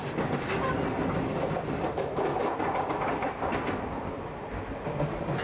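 Tokyu 5050 series electric train running, a steady rumble of wheels on rails with repeated clicks from the track.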